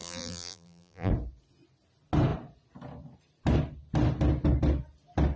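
A corded power drill whining and falling in pitch, cutting off about half a second in, then a run of about nine sharp wooden knocks and thuds, the later ones coming quickly, about four a second.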